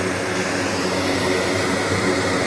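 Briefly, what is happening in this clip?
Steady whir of a fan-driven machine with an underlying hum, and a higher whine that shifts pitch a few times.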